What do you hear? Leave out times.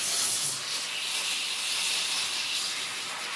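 Hokwang-built Dolphin Velocity ECO hand dryer blowing a loud, steady rush of air over hands.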